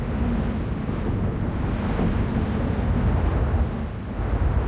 Ambiance Wind Strong Warehouse Loop
Loop - Strong wind into a Warehouse (metal rattles & movements)
Gears: Zoom H5 - Rode NT4 (designed sounds)
ambiance, ambiant, ambient, atmosphere, background, background-sound, blowing, gust, house, howling, loop, metal, metallic, storm, strong, warehouse, white-noise, wind, windy